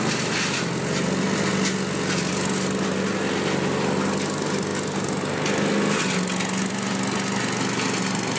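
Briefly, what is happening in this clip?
Truck-mounted Giant-Vac leaf loader's engine running steadily at working speed while its hose sucks up dry leaves, with a constant crackling rattle of leaves and debris going through the hose and fan.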